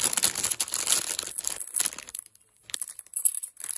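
Packaging rustling and crinkling as a motorcycle blinker indicator is unwrapped. It crackles for about two seconds, goes briefly quiet, then rustles in short bursts near the end.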